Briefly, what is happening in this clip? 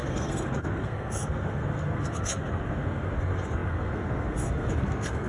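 Aerosol spray-paint can hissing in many short bursts as it is sprayed onto a wall, over a steady low background rumble.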